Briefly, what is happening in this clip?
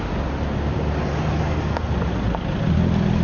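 Road traffic noise: motor vehicle engines running with a steady low hum that shifts a few times.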